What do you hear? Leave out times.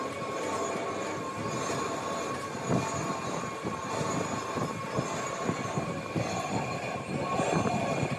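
Steady machinery noise: a constant high whine over irregular clattering rumble.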